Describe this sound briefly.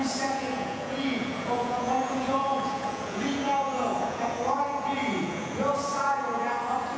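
Electric motors of 1/10 scale radio-control touring cars whining, the pitch rising and falling over and over as the cars accelerate and brake through the corners.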